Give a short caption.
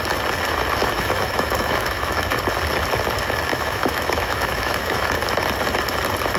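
Steady rain falling on a city street, heard from a live stream playing on the device, a dense hiss full of small drop ticks.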